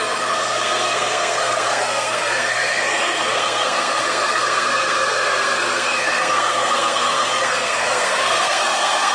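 Handheld hair dryer running steadily, its air blowing across a wet puddle of fluid acrylic paint to spread it into a bloom. The tone of the rush wavers up and down a little as the dryer is moved about.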